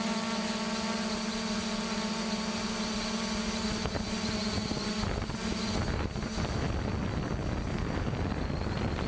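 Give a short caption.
Multirotor drone's electric motors and propellers buzzing steadily, heard from the onboard camera, with a thin high whine above the hum.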